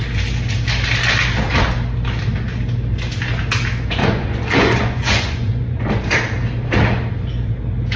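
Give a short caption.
Steady low hum of a kitchen, broken by scattered rustles, clicks and knocks of someone moving about and handling things.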